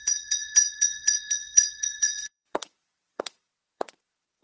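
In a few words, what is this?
handbell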